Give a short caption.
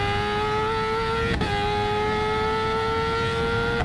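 A Kawasaki Ninja H2's supercharged inline-four is blipped several times.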